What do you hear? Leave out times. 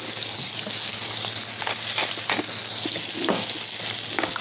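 Thin slices of Leberkäse frying on high heat in a pan with a steady sizzle, while a spoon stirs sauce in a small glass jar, clinking against the glass again and again.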